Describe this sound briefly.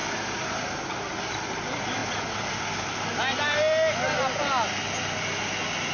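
A truck engine running steadily nearby.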